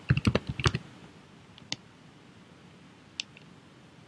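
Computer keyboard typing: a quick run of keystrokes in the first second, then two single clicks, all faint.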